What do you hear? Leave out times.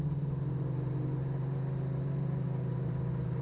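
GoPro Karma quadcopter's electric motors and propellers whining loud and close, heard from the drone's own camera.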